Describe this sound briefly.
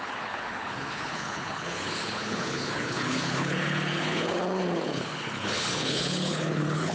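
Road traffic passing close by.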